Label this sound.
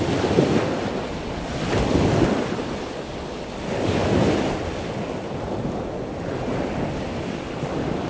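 ocean waves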